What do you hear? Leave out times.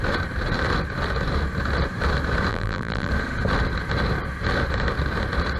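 Motorcycle engine running at a steady cruising speed, with wind rushing over the microphone as a low rumbling haze.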